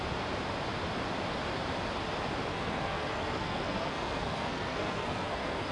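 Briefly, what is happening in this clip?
River rapids running over rocks: a steady rush of water.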